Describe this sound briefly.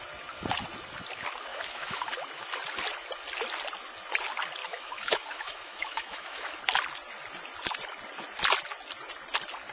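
Choppy lake water lapping and splashing.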